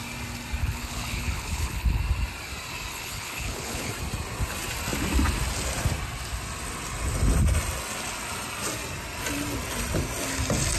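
Hose-end foam sprayer hissing steadily as it sprays soapy foam onto an SUV, with a few low rumbles underneath, the loudest about seven and a half seconds in.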